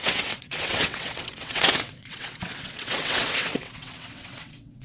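Packaging crinkling and tearing as wooden plates are unwrapped, in several rustling bursts, loudest about two seconds in and dying down near the end.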